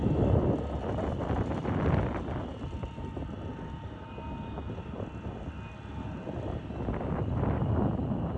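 Rushing wind and road noise from a moving vehicle, swelling in gusts about half a second in, again around two seconds, and near the end.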